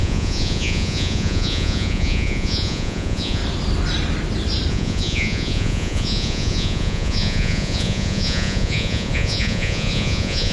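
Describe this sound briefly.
Small birds chirping in many short, quick calls over a faint steady background noise.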